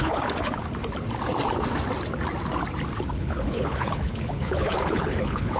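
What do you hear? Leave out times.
Muddy floodwater sloshing and swirling around a person's legs as he wades waist-deep, in irregular surges with each step.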